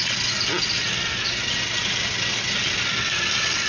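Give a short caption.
Battery-powered toy train running on plastic track: a steady rattle with a faint high whine and a few small clicks.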